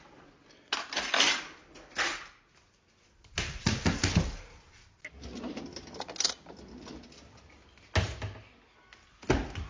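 A kitchen drawer being pulled open and metal cutlery rattling inside it, in several short bursts. Thuds near the end.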